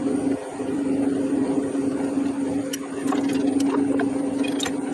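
Metal lathe running with a steady motor and drive hum while a twist drill in the tailstock is fed into the spinning work. The hum dips briefly about half a second in, and a few light metallic clicks come between about two and a half and four and a half seconds in.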